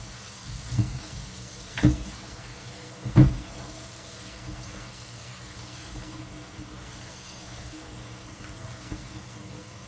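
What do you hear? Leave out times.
Kitchen faucet running steadily into a glass bowl of water in a stainless-steel sink while wheat dough is washed of its starch to make seitan.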